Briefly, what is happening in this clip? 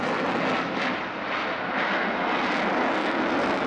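Eurofighter Typhoon's twin Eurojet EJ200 turbofans in afterburner.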